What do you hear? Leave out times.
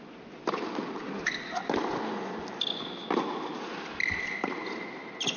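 A tennis rally on an indoor hard court.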